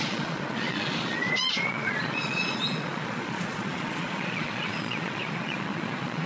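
Birds calling over a steady outdoor background hum: about one and a half seconds in, a short sharp call with a rising-and-falling whistle, the loudest sound, followed by a few brief chirps.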